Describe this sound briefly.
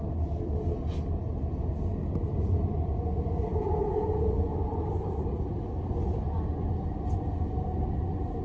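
SkyTrain metro car running along the guideway on its linear induction motors: a steady low rumble with propulsion whines that slide up and down in pitch as the train changes speed, and a few light clicks.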